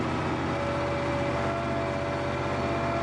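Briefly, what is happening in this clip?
Volvo 850 T5's turbocharged 2.3-litre inline-five running with the throttle held open by hand above idle.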